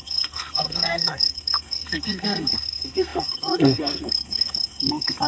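A cricket chirping steadily in high, evenly spaced pulses, several a second, with people's voices talking in low tones over it.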